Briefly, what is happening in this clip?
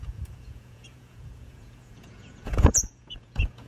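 Green-winged saltator (trinca-ferro) singing.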